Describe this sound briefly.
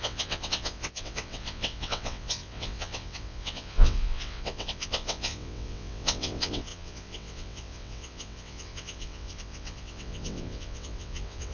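Sparse small clicks of hard plastic model-kit parts being handled and pressed together.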